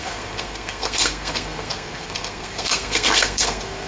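Pages of a paperback book being handled and turned: a few soft paper rustles, one about a second in and a short cluster around three seconds.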